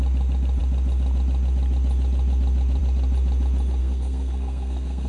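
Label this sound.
machinery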